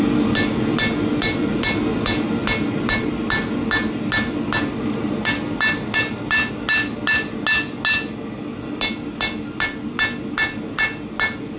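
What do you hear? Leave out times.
Hand hammer striking a red-hot damascus steel knife blade on an anvil.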